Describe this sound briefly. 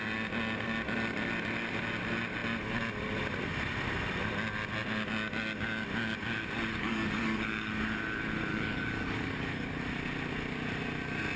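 Motorcycle engines running at road speed with wind rushing over a helmet-mounted camera; the engine pitch rises and falls a few times with the throttle.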